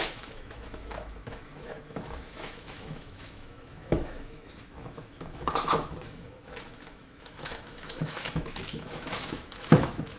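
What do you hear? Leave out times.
A sealed trading-card hobby box being unwrapped and opened by hand, and its foil packs lifted out and stacked: irregular crinkling of plastic wrap and foil, with scattered knocks of cardboard and packs on the table.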